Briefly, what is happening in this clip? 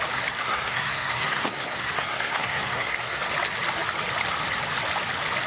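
River water rushing and splashing steadily over rocks.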